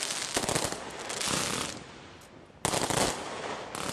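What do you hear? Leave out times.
Aerial fireworks bursting in rapid, irregular volleys of sharp bangs and crackles, going on without a break.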